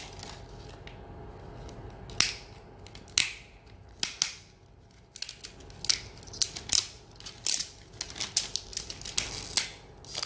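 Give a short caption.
Paper wrapping being peeled and torn off an L.O.L. Surprise Under Wraps toy capsule: irregular crackling, crinkling and ripping in bursts.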